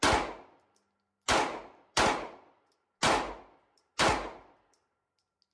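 Five gunshots fired one at a time at an uneven pace, each a sharp crack that rings out and fades over about half a second.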